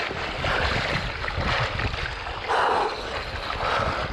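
Wind buffeting the microphone over splashing and sloshing in shallow water, with several rougher splashes, the loudest about three seconds in.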